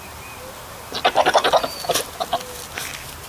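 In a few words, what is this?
goat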